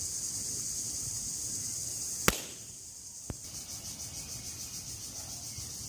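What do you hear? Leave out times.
A steady high-pitched insect chorus, with a few short breathy puffs and clicks from children blowing up long balloons.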